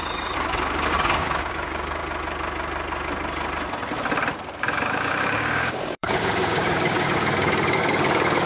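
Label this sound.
tractor engine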